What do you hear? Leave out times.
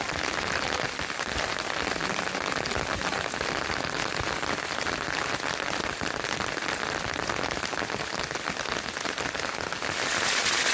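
Rain pattering on wet rock and gravel.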